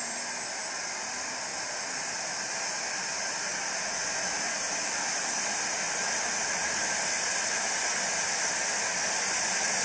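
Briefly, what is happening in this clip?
BK 117 helicopter's twin turbine engines spooling up on the ground before lift-off.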